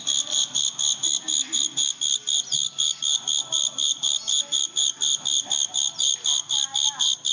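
Caged Chinese bush crickets (guoguo katydids) singing: a loud, even train of shrill, buzzy chirps, about five a second.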